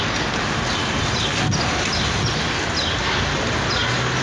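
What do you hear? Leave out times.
Leaves of young potted poplar saplings rustling steadily in the wind.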